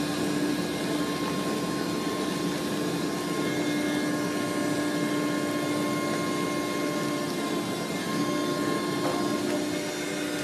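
Engine of a small boom boat (log dozer boat) running steadily under power: a continuous drone with a held hum, easing slightly near the end.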